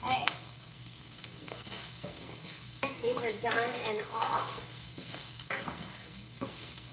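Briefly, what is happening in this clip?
Sliced link sausage sizzling in a cast-iron skillet with a steady high hiss, while a spatula stirs it, knocking and scraping against the pan.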